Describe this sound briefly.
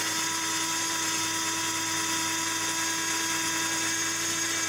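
Small electric motor of a tiny battery-operated washing machine running with a steady high whine as it spins a beauty sponge in water, its pitch shifting slightly a couple of times.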